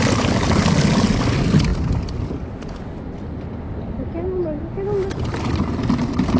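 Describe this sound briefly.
A small boat's motor running steadily, with hiss on top.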